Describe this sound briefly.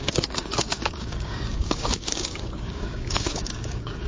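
Irregular sharp clicks, slaps and scrapes of a landed trevally being dragged and handled on concrete, over a steady low rumble.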